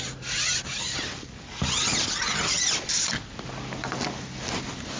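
Frozen fishing pole being handled: scraping and rubbing of the iced pole sections, with a couple of sharp cracks about two and three seconds in, then quieter rustling.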